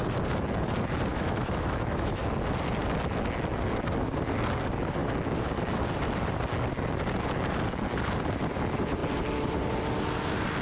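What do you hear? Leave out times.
Kawasaki Ninja ZX-10R riding at highway speed, heard from the rider's seat: a steady rush of wind on the microphone.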